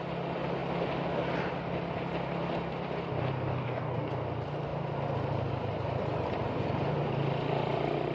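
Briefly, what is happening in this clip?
Motorcycle engine heard from on board while riding, its note stepping up and down with the throttle, over wind and road noise on the microphone.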